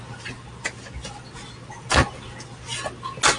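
Tarot cards being handled: a few faint ticks, then a sharp click about one and a half seconds in and another shortly before the end.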